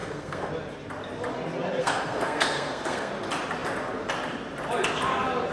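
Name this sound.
table tennis ball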